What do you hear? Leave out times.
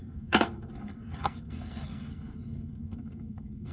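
Sheets of paper and a pencil being handled on a desk.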